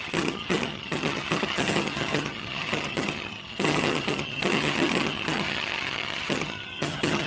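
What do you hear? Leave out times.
Fireworks display.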